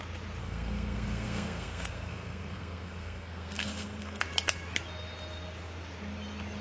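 A few light clicks and taps as the glass LCD panel of a scooter gauge is pulled apart and handled, with a quick cluster of three or four clicks a little past the middle, over a steady low hum.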